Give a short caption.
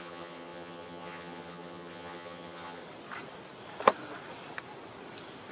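Insects droning: a steady high-pitched whine.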